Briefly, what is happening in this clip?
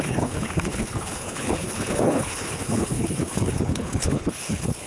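Mountain bike riding fast down a dirt singletrack.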